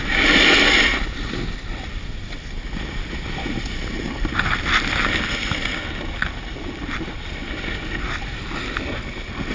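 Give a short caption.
Snowboard sliding down a snowy slope.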